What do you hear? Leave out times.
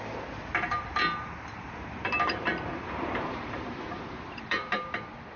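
Irregular metallic clinks and clanks of steel engine-stand parts being handled and knocked together, some strikes ringing briefly.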